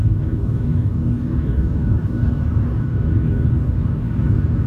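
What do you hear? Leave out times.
Boeing 737-800 jet engine noise heard inside the cabin during the climb after takeoff: a steady, loud low rumble with a constant hum, unchanging throughout.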